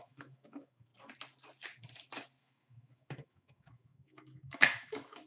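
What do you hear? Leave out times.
Hands opening a boxed pack of trading cards: irregular clicks, scrapes and rustles of the cardboard packaging, with a few longer scraping stretches as the lid and contents are worked loose.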